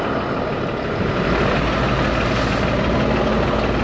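Sewer-cleaning tank truck running: steady heavy engine and pump noise, which grows louder with a deeper rumble about one and a half seconds in.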